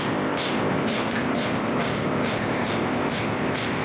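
Raw, unpeeled waxy potato being pushed over the blade of a hand-held Rösle slicer, scraping in a steady rhythm of about four strokes a second as it is cut into wafer-thin slices.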